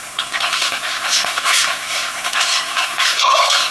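A dog panting hard, quick breathy strokes about three a second, out of breath after excited play. Near the end comes one brief high-pitched sound, the loudest moment.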